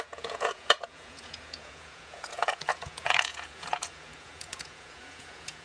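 Light clicks and clatter of a key with a plastic tag and small lock parts being set down and moved on a wooden pinning tray. The clicks come in two bunches about three seconds apart.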